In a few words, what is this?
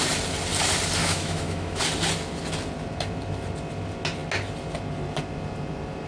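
plastic wrap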